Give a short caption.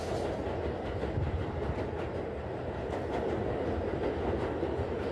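R160A subway car running at speed through a tunnel, heard from inside the car: a steady loud rumble of wheels on rail with the clickety-clack of rail joints.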